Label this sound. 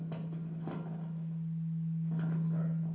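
held note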